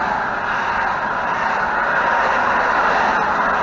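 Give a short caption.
Steady noise of highway traffic passing at speed.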